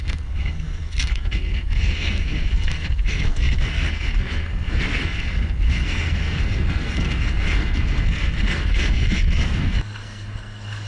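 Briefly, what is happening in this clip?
Small boat's outboard motor running through choppy water.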